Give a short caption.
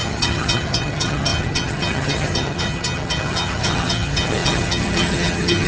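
Freight train cars rolling past close by, wheels rumbling and clacking over the rails, while the grade crossing's RACO mechanical bell keeps ringing.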